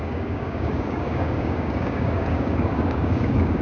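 Steady low rumble with a hiss, a mall's indoor background noise with no clear single event.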